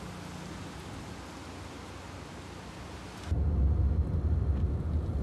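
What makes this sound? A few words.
car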